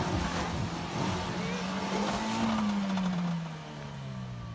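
Off-road vehicle's engine under load, its pitch rising to a peak about two and a half seconds in, then falling as it eases off and fades.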